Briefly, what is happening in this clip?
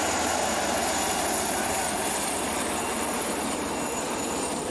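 Class 47 diesel locomotive under power approaching and passing.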